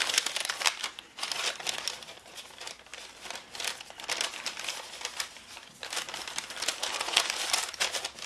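Packaging crinkling and rustling in irregular bursts as it is handled and unwrapped, falling quiet just before the end.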